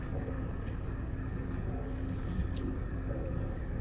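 Steady low rumble of a cruise ship's onboard machinery with a faint steady hum, heard inside the ship.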